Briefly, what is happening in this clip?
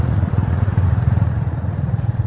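A motor vehicle passing by.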